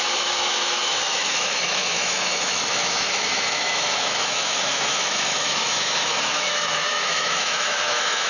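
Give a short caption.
Portable table saw ripping a long pine board lengthwise along the fence: a steady motor whine over continuous cutting noise.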